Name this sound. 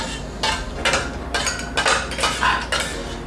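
cutlery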